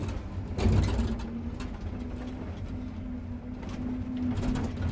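Excavator running under load as it digs, heard from inside the cab: a steady engine rumble with a steady whine, and a few knocks and scrapes from the bucket working dirt and rock.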